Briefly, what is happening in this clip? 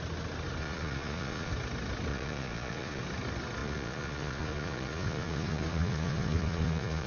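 A few sharp plastic clicks and knocks as the dashboard and blower-housing panels are fitted back.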